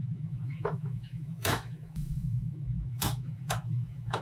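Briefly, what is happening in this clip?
Small magnetic balls clicking as they snap together, about a dozen sharp irregular clicks, some coming in quick runs, over a steady low hum.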